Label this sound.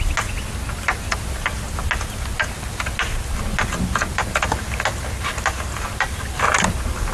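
clicks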